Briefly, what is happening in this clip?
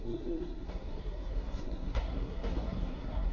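New York City subway train running through the station with a heavy rumble and wheels clicking over rail joints.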